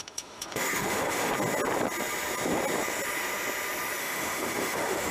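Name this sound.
belt sander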